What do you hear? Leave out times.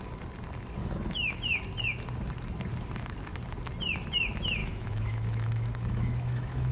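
Songbirds singing and calling.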